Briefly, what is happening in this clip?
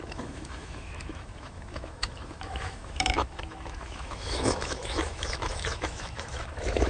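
People eating beef short rib soup: slurping broth and noodles from earthenware bowls, with spoons and chopsticks scraping and clinking against the bowls in short, irregular bursts.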